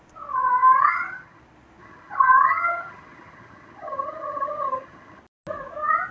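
Domestic cat meowing about five times, one call every second or two, the one near the middle softer than the rest.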